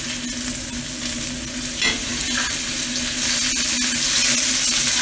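Venison steaks sizzling in hot canola oil in a cast-iron skillet on high heat. There is a sharp metal clink about two seconds in as a fork turns the steaks, and the sizzle grows louder in the second half as the seared sides come up.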